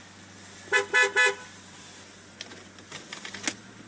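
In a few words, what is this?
car horn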